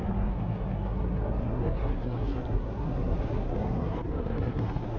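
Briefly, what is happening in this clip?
Jet boat engine running at speed under heavy wind buffeting the microphone, a loud steady drone.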